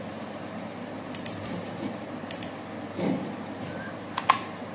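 A few sharp, faint clicks from working a computer's keys and mouse: a quick pair about one and a half seconds in, another pair about a second later, and a single click near the end, over faint room hiss.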